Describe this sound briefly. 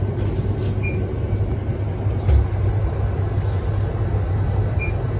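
Steady low hum and rumble of a moving vehicle heard from inside, with three faint, short, high beeps.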